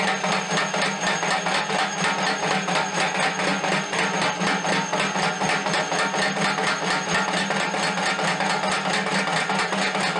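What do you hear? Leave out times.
Small homemade anvil-mounted power hammer running.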